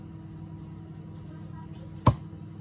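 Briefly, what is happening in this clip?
Minced garlic frying in oil in a nonstick wok while a silicone spatula stirs it, over a steady low hum.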